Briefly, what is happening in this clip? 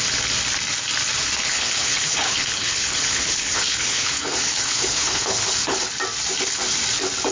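Chopped onions and curry leaves sizzling in hot oil in a nonstick pan, a steady frying hiss.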